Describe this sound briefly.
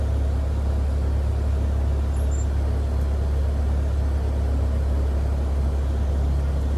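Cessna 172 Skyhawk's piston engine running at low power while taxiing, heard from inside the cabin as a steady, loud, low drone.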